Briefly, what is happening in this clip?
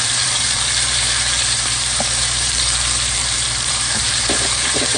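Two bone-in rib steaks sizzling steadily in hot oil in a nonstick frying pan, an even frying hiss.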